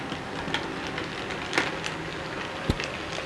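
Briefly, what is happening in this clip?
Irregular light clicks and taps over a steady hiss: a wooden stick poking a model railway locomotive on its track to get it moving again.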